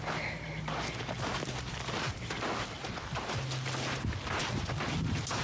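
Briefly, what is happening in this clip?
Horse hooves and a person's footsteps on arena sand, a string of soft, irregular steps and scuffs.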